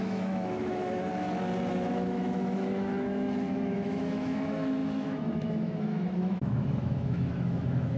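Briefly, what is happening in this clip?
Several dirt-track race cars' engines running hard around a speedway oval, their pitch rising and falling as they accelerate out of the turns and back off into them.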